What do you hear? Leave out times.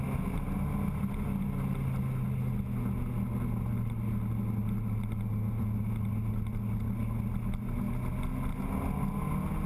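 Motorcycle engine running under way.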